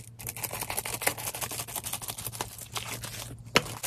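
Packaging of a boxed card set being opened by hand: a run of quick, small crackles of plastic wrap with one sharper click near the end.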